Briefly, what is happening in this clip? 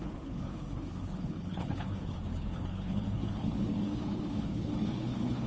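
JCB backhoe loader's diesel engine running as the machine moves over loose earth, its note rising and falling slightly.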